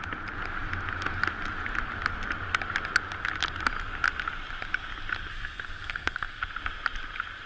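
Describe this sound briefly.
Bicycle rolling on rain-wet city pavement: a steady hiss of tyres on the wet road and wind.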